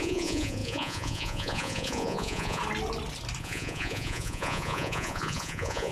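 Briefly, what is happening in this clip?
Water pouring and splashing from a small plastic toy onto wet concrete, with scattered small taps and clicks.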